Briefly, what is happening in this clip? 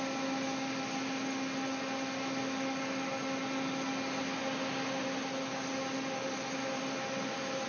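Steady running noise of foundry moulding-line machinery: a constant drone with a couple of higher steady tones under a broad hiss.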